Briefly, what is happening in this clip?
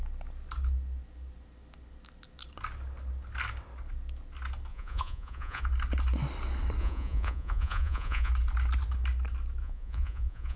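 Typing on a computer keyboard: irregular bursts of keystrokes, with short pauses between runs.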